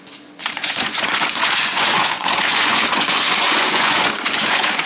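Clear plastic bag of dry cat kibble crinkling as it is handled, starting about a second in.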